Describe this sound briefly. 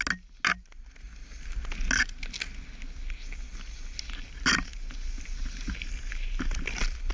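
Snowboard sliding through deep powder snow with a steady hiss, wind rumbling on the pole-mounted camera's microphone. There are a handful of sharp knocks.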